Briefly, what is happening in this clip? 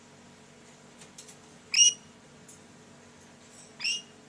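A lory giving short, shrill, high-pitched calls, about a dozen at irregular intervals with a few softer chirps between them.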